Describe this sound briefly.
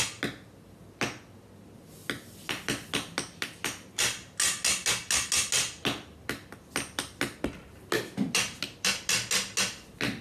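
A child drumming with a thin stick on a wooden tabletop.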